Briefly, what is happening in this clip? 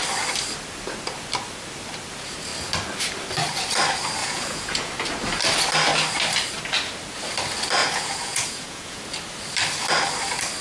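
Cleaning rod and brush worked back and forth through the barrel of a Hatsan AT-P1 PCP air pistol.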